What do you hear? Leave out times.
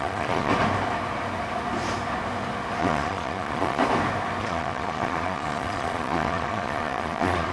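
Running noise inside a JR East E235-series electric train's motor car at speed: a steady hum from the running gear.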